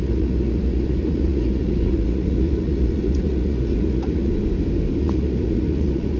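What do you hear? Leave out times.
Steady low cabin rumble of a Boeing 737-800 taxiing toward the runway, its CFM56-7B engines at taxi thrust, heard from a window seat beside the wing.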